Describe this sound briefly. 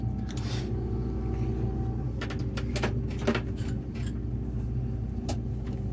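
Combine harvester's engine running steadily, a low even hum heard from inside the cab.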